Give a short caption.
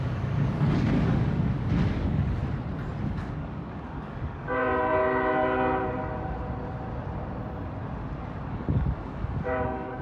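Air horn of an approaching Union Pacific freight locomotive sounding for grade crossings.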